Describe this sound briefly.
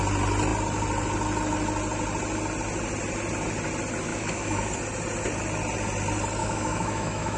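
JCB 3DX backhoe loader's diesel engine running steadily close by while the machine sits stuck in deep mud.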